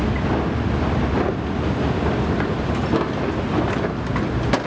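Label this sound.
skateboard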